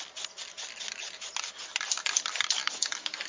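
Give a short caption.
Aerosol spray can being sprayed onto a wooden block in quick, short bursts of hiss, repeated many times.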